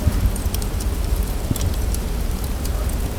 Ouzoud, Morocco - Riad des Cascades
Feu de cheminée dans la salle à manger du Riad.